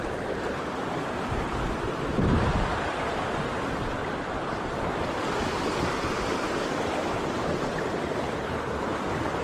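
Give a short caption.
Steady rush of a rocky river's rapids and riffles running over stones, with two brief low thumps.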